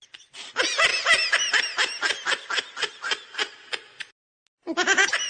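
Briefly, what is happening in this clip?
High-pitched, fast-pulsing laughter in about six bouts, each broken off by a short dead-silent gap: a laugh track cut in over the footage.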